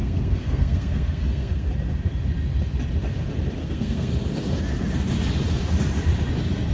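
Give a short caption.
Freight cars of a long BNSF train rolling past close by: a steady low rumble of steel wheels on rail, with a few faint clicks.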